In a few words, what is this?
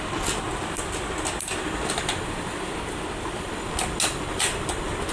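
toy car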